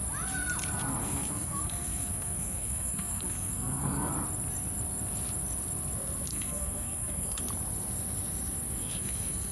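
Steady high-pitched chirring of insects such as crickets, with a few faint sharp clicks of small scissors snipping roselle calyx stems, one a little louder about three quarters of the way through.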